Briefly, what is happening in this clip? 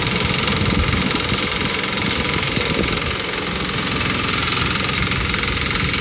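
Small engine of a walk-behind mini tiller paddy reaper running steadily as it cuts rice.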